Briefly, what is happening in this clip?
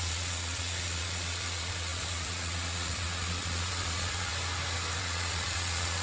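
A 40,000 psi ultra-high-pressure water blasting head jetting steadily against a steel ship hull, stripping paint and rust, heard as an even hiss over a steady low engine drone.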